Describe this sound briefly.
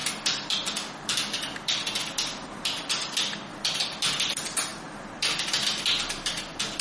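Typing on a slim external computer keyboard.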